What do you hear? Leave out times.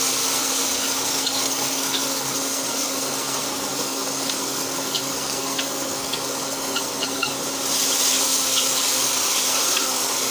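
Electric-motor-driven posho mill (hammer mill) running steadily while grinding maize, with a steady hum.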